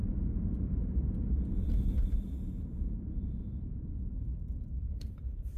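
Steady low rumble of a car's engine and tyres heard from inside the cabin while driving slowly, with a single sharp knock about two seconds in and a few small clicks near the end.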